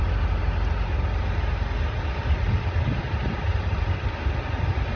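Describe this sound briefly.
Wind buffeting the microphone in uneven low gusts.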